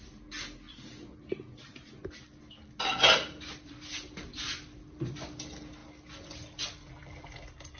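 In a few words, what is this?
cooking pot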